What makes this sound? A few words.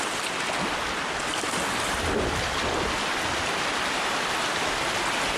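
rapids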